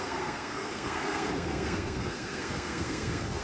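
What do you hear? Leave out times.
Wind gusting against the microphone, with surf breaking on the beach.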